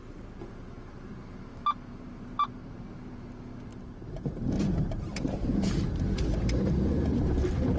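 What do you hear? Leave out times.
Mitsubishi Pajero Mini heard from inside the cabin.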